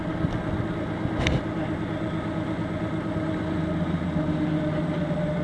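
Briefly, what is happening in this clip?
Damper test rig's shaker plate running under a TVR's front wheel, a steady mechanical hum as it shakes the suspension to test the damper.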